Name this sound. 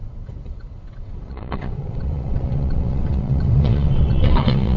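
car horn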